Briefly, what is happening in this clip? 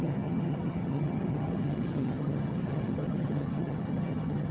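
Interior ride noise of an X10 electric commuter train running steadily at speed: a continuous low rumble with several held humming tones over it.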